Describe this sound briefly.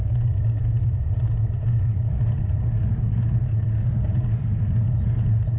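Wind buffeting the microphone of a handlebar-mounted action camera on a moving road bike: a loud, steady, low rumble.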